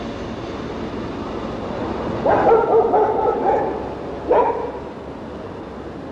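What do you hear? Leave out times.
A dog barking.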